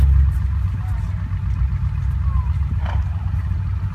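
Wind rumbling on the microphone, strongest in the first half second. A few faint, short sounds come over it, one about three seconds in.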